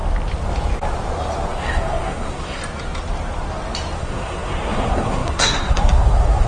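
Open-air ambience on a golf course: a steady low rumble with a few scattered bird calls and faint distant voices, and a single sharp click near the end.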